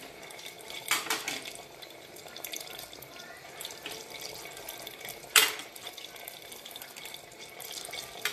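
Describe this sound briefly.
Flour-battered bananas frying in hot canola oil in a lidded saucepan: a steady sizzle with a few sharp clicks.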